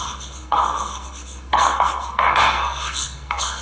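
Chalk writing on a chalkboard: about four short spells of scratching strokes, with brief pauses between them.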